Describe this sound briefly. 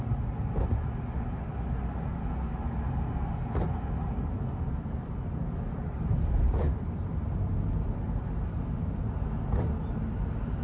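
A car driving on a wet road in the rain: a steady low rumble of road and tyre noise.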